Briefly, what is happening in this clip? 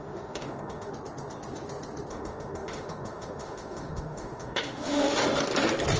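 Bicycle drivetrain turned by hand in a repair stand: the chain runs over the chainrings and the rear hub's freewheel pawls tick in rapid, even clicks.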